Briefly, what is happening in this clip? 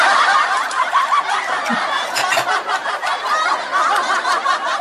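Snickering, giggling laughter from several overlapping voices, steady and dense throughout.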